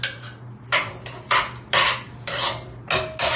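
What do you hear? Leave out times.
A cooking utensil clinking and scraping in a skillet as spaghetti sauce is worked into partly frozen ground meat: irregular light clicks.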